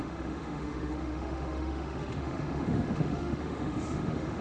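Steady engine and road noise inside the cabin of a moving van.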